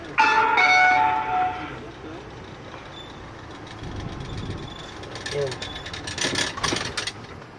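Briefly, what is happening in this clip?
Engine and road noise heard inside the cabin of a car driving slowly.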